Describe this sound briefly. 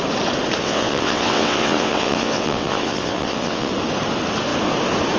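Ocean surf breaking and washing up a sandy beach.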